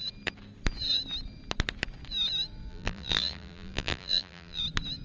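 Firecracker-type pyrotechnic bangs and pops going off at irregular intervals, the loudest about half a second in, simulating a battle. Underneath is the steady drone of model aircraft engines, with repeated high chirping squeaks.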